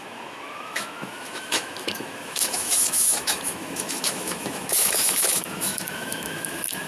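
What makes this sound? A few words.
plastic packaging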